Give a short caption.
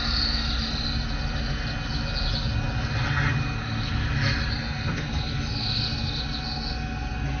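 Tormach 1100MX CNC mill cutting Kydex sheet with a quarter-inch down-cut end mill.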